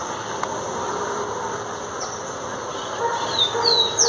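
Birds calling outdoors: several short whistled notes that fall in pitch, most of them bunched in the last second and a half, over a steady background hiss.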